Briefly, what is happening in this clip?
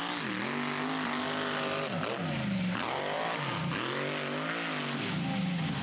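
Mega truck engine revving hard and backing off again and again as it races through a dirt short course. The pitch climbs and drops several times.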